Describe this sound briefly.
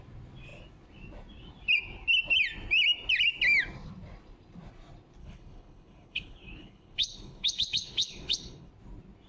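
Caged silver-eared mesia singing: several loud bursts of quick, sliding whistled notes, one a rapid run of high notes, with single sharp chirps between the bursts.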